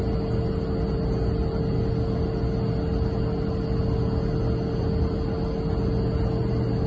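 Steady low rumble with a constant mid-pitched hum, unchanging throughout, with no distinct clicks or knocks.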